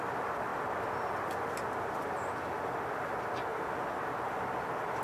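Steady outdoor background noise, an even hiss and rumble, with a few faint light clicks from hand work on a truck's rear brake backing plate.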